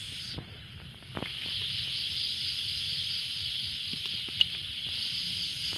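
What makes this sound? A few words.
insect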